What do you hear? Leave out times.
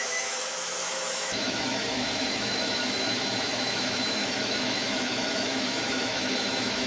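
A few light clicks of wood being handled.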